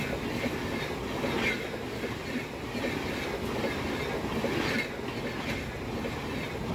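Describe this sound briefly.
Passing express train of LHB coaches.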